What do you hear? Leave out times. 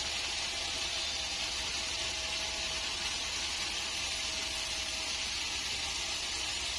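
Sawmill band saw cutting lengthwise through a teak log: a steady, even cutting noise with the low hum of the saw's drive beneath.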